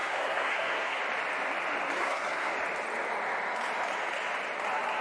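Steady, dense clatter of a busy table tennis hall: many ping-pong balls clicking on tables and bats at once, blending into an even applause-like din.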